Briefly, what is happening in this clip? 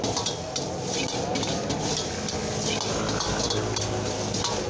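A metal ladle scraping and clanking against a wok in repeated quick strokes as fried rice is stir-fried and tossed over high heat, with the rice sizzling under it.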